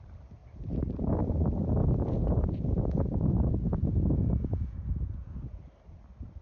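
Wind buffeting the microphone in gusts, a rough low rumble that swells about half a second in and dies down toward the end.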